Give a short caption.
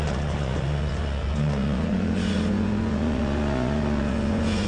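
Polaris RZR side-by-side engine heard from inside the open cab while driving a dirt trail, over steady rumble. The engine climbs and drops in pitch several times as the throttle is pressed and let off.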